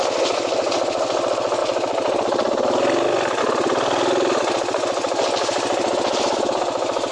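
KTM 500 dual-sport motorcycle's single-cylinder four-stroke engine running at low revs while the bike rolls slowly over a dirt and grass track, with a small rise and fall in revs about three seconds in.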